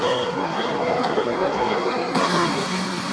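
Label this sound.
diesel train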